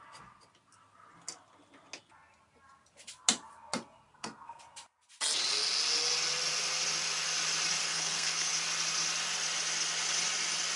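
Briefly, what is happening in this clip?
A few knocks as a steel tube is set and clamped in a grinder cut-off stand.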